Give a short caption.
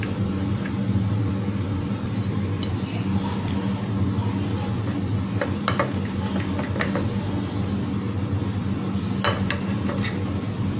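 Table knife clicking and scraping against a ceramic plate as sandwiches are cut into triangles.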